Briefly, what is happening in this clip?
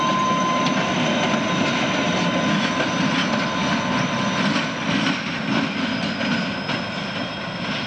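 Amtrak F40PH diesel locomotive and its train passing close, wheels clicking over rail joints.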